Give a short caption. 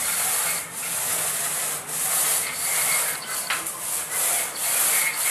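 Paint roller on an extension pole rolling No Drop waterproof coating up and down a plastered wall: a sticky, rasping swish that swells and fades with each stroke, over and over.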